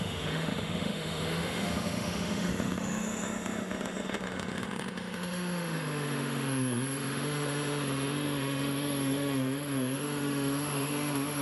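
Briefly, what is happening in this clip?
Pulling semi truck's turbocharged diesel engine at full power hauling the sled.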